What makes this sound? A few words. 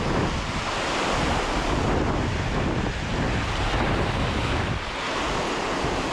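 wind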